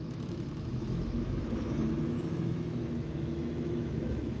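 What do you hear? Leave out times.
Interior sound of a MAZ 203 city bus on the move, its Mercedes-Benz OM 926 LA inline-six turbodiesel running with a steady low drone.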